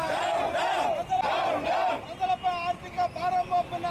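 A crowd of protesters shouting a slogan together twice in the first two seconds, answering a leader's shouted calls. Between and after the crowd's shouts, the lead voice calls out alone.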